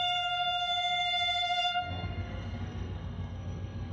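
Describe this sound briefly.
Horn of a Pakistan Railways HGMU-30 diesel-electric locomotive: a short toot.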